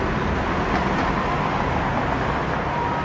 Cianjin District - Garbage truck arrived
Garbage truck arrived, Sony ECM-MS907, Sony Hi-MD MZ-RH1
高雄市 (Kaohsiung City), 中華民國